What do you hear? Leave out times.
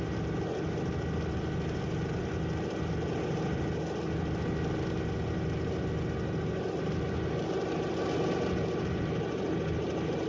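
Light helicopter's engine and rotor running steadily in cruise flight, heard from inside the cabin as a loud continuous drone with several steady tones in it.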